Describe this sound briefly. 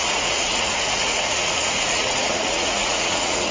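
Steady low hiss of room tone.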